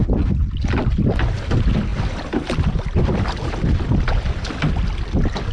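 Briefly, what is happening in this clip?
Wind buffeting the microphone and choppy water slapping against a small wooden boat's hull, with scattered knocks and splashes as a fishing line is hauled in over the side.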